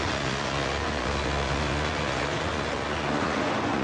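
Float glass production line machinery running, a steady mechanical rumble and hiss with a low hum.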